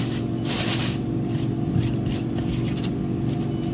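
Hands sweeping and gathering potato peels off a cutting board for the trash, with short rustling noises, the loudest about half a second in, over a steady low hum.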